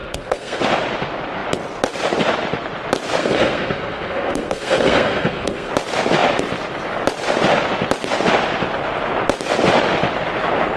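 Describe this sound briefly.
A 100-shot, 20 mm consumer firework cake firing shot after shot.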